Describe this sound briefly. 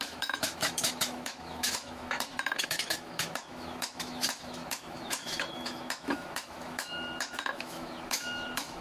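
Hand hammer forging a red-hot steel axe head on an anvil.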